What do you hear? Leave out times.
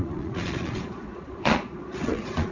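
Handling noises as a leash is worked onto a puppy on a hard floor: scattered clicks and knocks.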